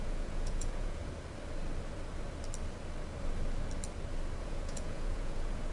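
Four faint computer mouse clicks, each a quick double tick of button press and release, spaced one to two seconds apart over near silence.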